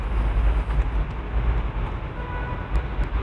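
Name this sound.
traffic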